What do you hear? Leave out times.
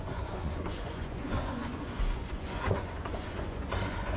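Rumbling movement noise and footsteps from a head-mounted camera on a running orienteer, with irregular sharp knocks scattered through it.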